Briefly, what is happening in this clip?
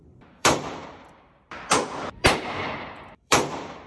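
A chopped-down Taurus 856 .38 Special snub-nose revolver fires about six shots in an uneven string, each crack trailing off in indoor-range echo.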